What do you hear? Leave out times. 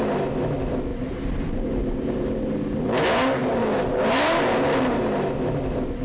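2009 Ford Mustang Shelby GT500's supercharged V8, breathing through Bassani headers, X-pipe and Cervini's side exhaust, idling.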